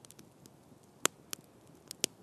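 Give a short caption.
Wood campfire crackling, with sharp, irregular snaps and pops over a steady hiss.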